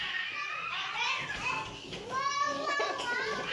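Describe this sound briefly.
Several young children playing together, chattering and calling out in high voices throughout.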